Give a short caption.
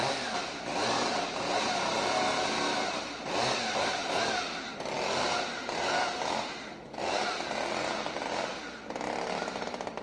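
Chainsaw revving loudly and continuously, its pitch wavering, with a few brief dips where the throttle drops.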